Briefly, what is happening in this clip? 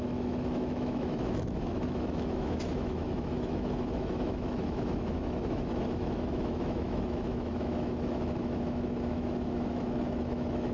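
Mazda RX-8's rotary engine and tyre noise heard from inside the cabin at a steady expressway cruise: an even hum with a constant drone and a few faint ticks.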